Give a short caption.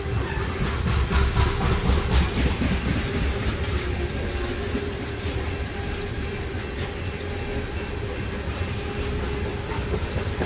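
Train cars rolling past close by at speed: a steady rumble of steel wheels on rail with rapid clickety-clack over the rail joints, swelling a little now and then.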